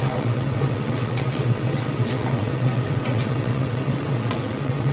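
A spatula stirring food frying in a pan, tapping against the pan a few times, over a steady low mechanical hum from the kitchen.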